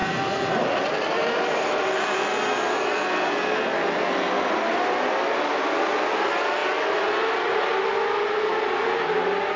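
A grid of racing motorcycles pulling away together and accelerating hard: many engines at high revs at once, their overlapping pitches rising again and again as they shift up through the gears.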